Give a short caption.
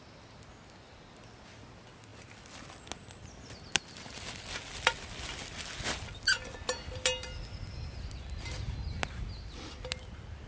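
Wood fire crackling in a small folding metal twig stove as sticks burn.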